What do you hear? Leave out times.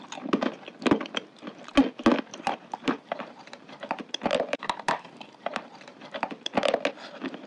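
Close-up chewing of chalk coated in a wet paste.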